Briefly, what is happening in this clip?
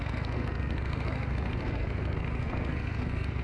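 2009 Harley-Davidson 883 Iron's air-cooled V-twin idling.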